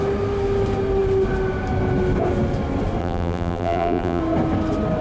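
Running sound inside a Hankyu 8000 series electric train: the whine of its Toshiba GTO VVVF inverter motor drive falls in pitch in steps over the rumble of the wheels. There are a few sharp clicks as the wheels cross rail joints.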